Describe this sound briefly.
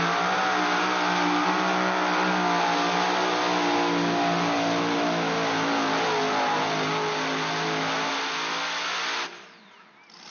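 Super modified pulling tractor's bank of racing engines running at full throttle under load on a pull.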